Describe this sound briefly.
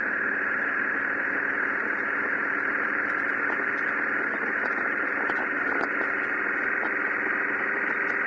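Motorcycle engine running at a steady cruise under a loud, steady rush of wind noise, heard from the riding bike.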